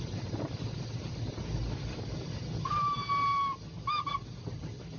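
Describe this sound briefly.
Metre-gauge Haine-Saint-Pierre steam locomotive running along the line, heard from its cab: a steady running rumble with steam hiss and wheels on the rails.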